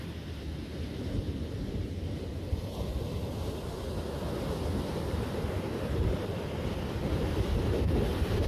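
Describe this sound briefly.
Wind buffeting the microphone over waves washing on a rocky shore.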